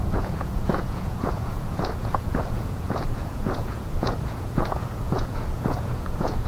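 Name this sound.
footsteps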